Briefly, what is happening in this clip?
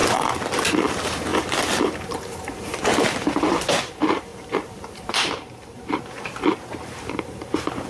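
Irregular clicks, clinks and light knocks of metal parts and tools being handled on a workbench around a vacuum-tube transmitter.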